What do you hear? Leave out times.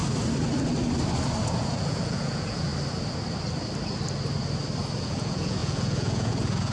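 Steady low hum of a motor vehicle engine running at some distance.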